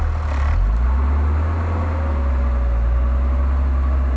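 Engine of a modified off-road truck running steadily with a heavy low rumble, stuck between trees in snow. A faint whine swells and fades over the last couple of seconds.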